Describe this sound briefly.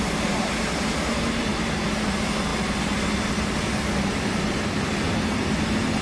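Heavy diesel engine running steadily.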